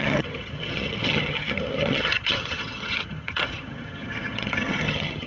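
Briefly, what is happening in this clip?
Skateboard wheels rolling over rough concrete, with several sharp clacks of the board hitting the ground.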